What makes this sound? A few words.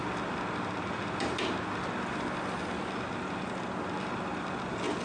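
siphon hose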